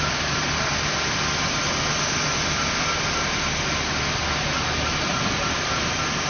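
Steady hum of idling vehicles and street background, even throughout, with a faint steady low tone and a thin higher whine in it.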